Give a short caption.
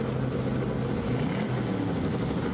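Engines of several vintage race cars running loudly at idle and revved now and then.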